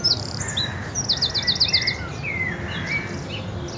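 Songbirds chirping, with a quick run of about eight high notes a little after a second in, over a faint background hiss.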